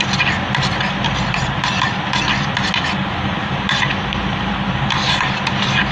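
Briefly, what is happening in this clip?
Spoon stirring in a stainless steel tumbler, mixing powdered drink into milk: irregular sharp clinks and scrapes of metal on metal, over a steady low hum.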